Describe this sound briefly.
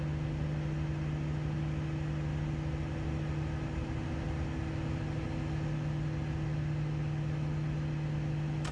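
Generator sets running loudly and steadily in the genset room.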